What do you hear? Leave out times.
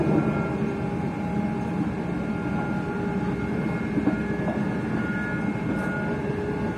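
Traction motors of a ScotRail electric train whining, heard from inside the carriage over rail rumble.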